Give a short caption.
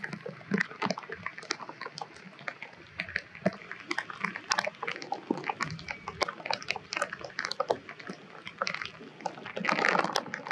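Rain pattering, with many sharp drips and splashes throughout.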